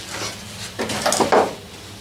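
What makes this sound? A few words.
mallet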